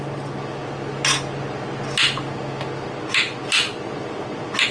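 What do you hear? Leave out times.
Raw potato being peeled by hand.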